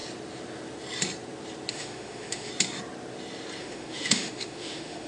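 Pencil drawing layout lines on a wooden block along a metal ruler: a few faint, short scratches and clicks, spread out over a low steady hum.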